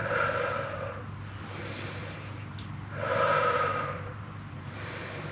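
A woman's breathing in time with a resistance-band leg push: a loud exhale at the start and another about three seconds in, each on the push, each followed by a quieter, hissier inhale.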